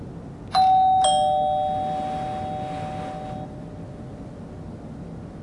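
Two-note ding-dong doorbell chime: a higher note, then a lower one about half a second later, both ringing out and fading over a couple of seconds. A steady low hum lies underneath.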